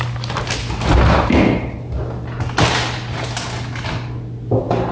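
Side-by-side refrigerator being opened and a plastic bag of marinating meat put inside: a low thump about a second in, then a few short knocks and rustles.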